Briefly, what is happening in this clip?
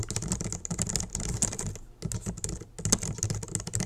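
Rapid, continuous tapping on the keys of a Logitech wireless keyboard, with both hands pressing random keys and a few brief pauses.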